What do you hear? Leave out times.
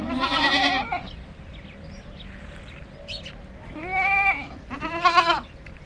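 Desi goats bleating.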